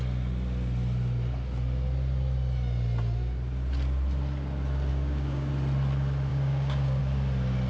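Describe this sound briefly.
Engine of a compact farm loader running steadily, its pitch rising and falling as it revs and works.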